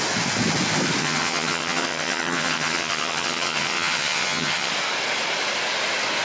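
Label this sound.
wind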